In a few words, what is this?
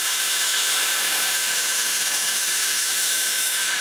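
belt grinder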